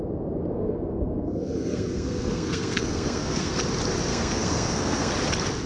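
Rushing water of a dam river, with wind buffeting the microphone. A louder hiss comes in about a second in and drops away near the end.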